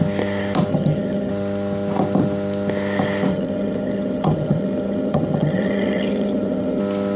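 A Solis grid-tie inverter humming steadily at mains frequency while it runs. A few light clicks come now and then from its front-panel buttons as the display pages are stepped through.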